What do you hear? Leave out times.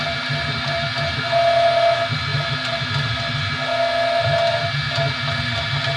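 3D printer running a print: a steady fan whine and hum, with the stepper motors' tone coming and going as the print head moves.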